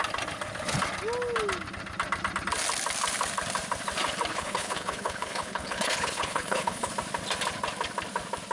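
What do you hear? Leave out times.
Single-cylinder diesel engine of a walk-behind paddy tractor running with a rapid, even chug.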